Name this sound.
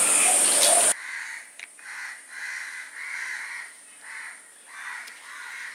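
bird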